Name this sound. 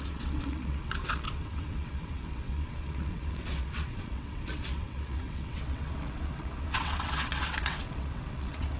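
kitchen cooking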